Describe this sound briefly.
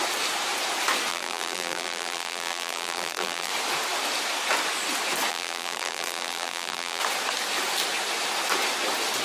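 Steady rain hiss with sharp pops at irregular intervals, typical of baseballs smacking into catchers' leather mitts during bullpen pitching.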